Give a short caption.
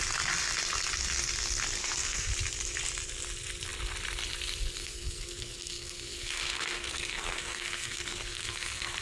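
Water hissing steadily out of a garden hose spray nozzle and splashing onto gravel, at lower pressure than it should have; the owner suspects air in the line after work on the water pipe.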